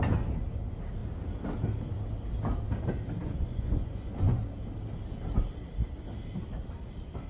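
Railway coaches of a steam-hauled train rolling along, heard from on board: the wheels click and knock irregularly over rail joints, above a steady low rumble.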